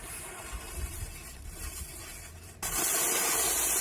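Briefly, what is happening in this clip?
Matchsticks in a chain flaring one after another with a faint crackling fizz.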